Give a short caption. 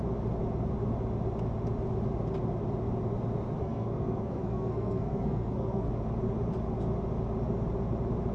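Steady cabin noise inside an Airbus A330-300 climbing through cloud: the Rolls-Royce Trent 700 engines and the rush of air past the fuselage, with a constant mid-pitched hum under it.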